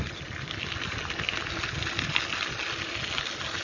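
Bicycle rolling along a gravel path: a steady rumble of the tyres on the loose surface, with fast, irregular ticking and rattling from the bike.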